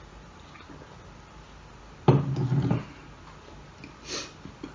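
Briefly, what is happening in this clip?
Metal spoon and fork clinking and scraping against a ceramic dinner plate during a meal. The sound comes in a few short bouts.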